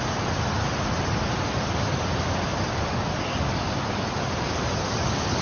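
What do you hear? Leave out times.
Winter storm noise of wind and wet snow.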